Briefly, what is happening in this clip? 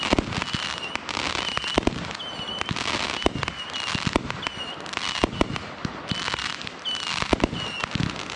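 Consumer aerial fireworks firing in quick succession from one spot on the ground: launch thumps, sharp bursts and steady crackling.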